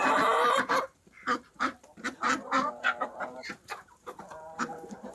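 Chickens clucking in a run of short, quiet calls, after a louder, noisy burst in the first second.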